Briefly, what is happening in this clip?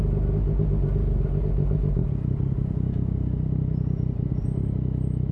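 Yamaha MT-09's three-cylinder engine through an Akrapovič exhaust while riding: the note falls off, rises briefly.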